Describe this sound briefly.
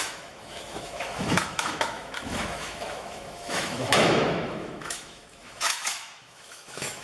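Gunfire during a firefight: about a dozen shots, single and in short bursts, spaced irregularly, each ringing off with a long echo through the surrounding buildings.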